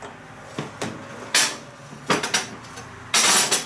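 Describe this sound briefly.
A metal ladle and spoon clinking and scraping against a stainless steel saucepan as thick soup is ladled into a ceramic bowl.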